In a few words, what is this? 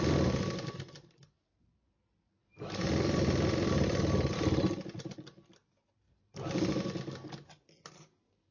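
sewing machine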